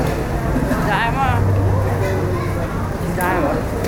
Krala Haom Kong, St, Phnom Penh, Cambodia - Street No. 118
At an intersection of street No. 118 with another street in a neighborhood in Phnom Penh, after a day of wandering (collecting images and recordings), we sit in creaky wicker chairs on the veranda of a corner cafe. The sun is going down; a white-robed monk comes in and passes the shopkeeper a slip of white paper, and then shuffles out.
8 October